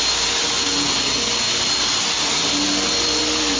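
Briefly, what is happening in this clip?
Bissell PowerForce Helix bagless upright vacuum cleaner running on carpet: a steady whooshing motor whine, with a lower note that rises and falls in pitch over and over.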